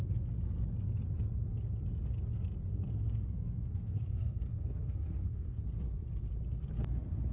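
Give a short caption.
Steady low rumble of a car driving over an unpaved farm track, heard from inside the cabin.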